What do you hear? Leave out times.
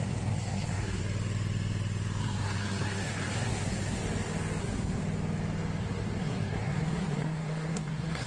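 Toro Grandstand stand-on mower's engine running steadily.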